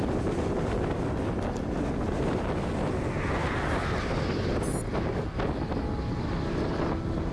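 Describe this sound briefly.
Wind buffeting the microphone of a camera carried on a moving bicycle: a steady, loud low rumble.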